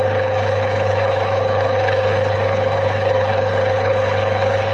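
Metal lathe running steadily with a brass workpiece spinning in the chuck: an even motor hum with a steady whine and no cutting noise.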